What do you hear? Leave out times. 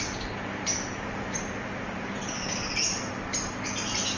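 Lovebirds chirping.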